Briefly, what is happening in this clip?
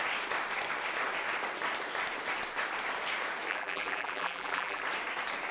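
Audience applauding steadily, with two brief high calls cutting through.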